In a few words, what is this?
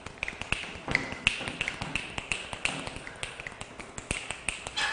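breathing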